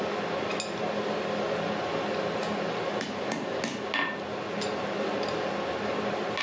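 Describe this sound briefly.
Hand hammer striking a small bodkin arrowhead on an anvil: scattered sharp, ringing strikes over a steady noise.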